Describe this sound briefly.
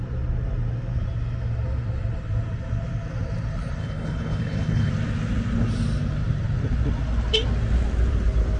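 Classic cars driving past one after another, a steady low rumble of engines and tyres on the road.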